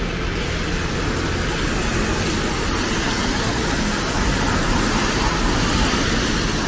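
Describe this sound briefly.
Steady hiss of falling rain mixed with the low rumble of street traffic.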